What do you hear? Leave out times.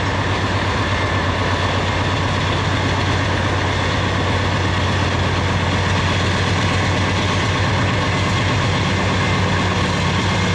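An engine idling steadily with a low hum.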